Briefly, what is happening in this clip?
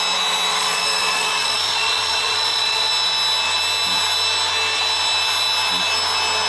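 Rupes Mini Bigfoot dual-action polisher with a microfiber compounding disc, running steadily with a steady whine. It is working compound into the painted alloy plenum in a compounding stage to remove paint defects.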